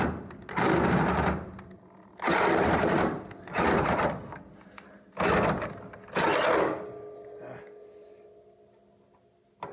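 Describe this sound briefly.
Electric power tool cutting metal.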